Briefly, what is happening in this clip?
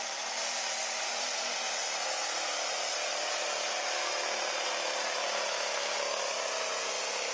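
John Deere Light Pro Stock pulling tractor's turbocharged diesel engine running flat out under full load as it drags the weight sled: a loud, steady, high-pitched howl.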